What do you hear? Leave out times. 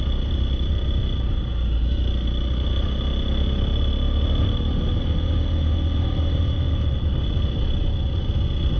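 Dirt bike engine running as it is ridden, under a heavy, steady low rumble.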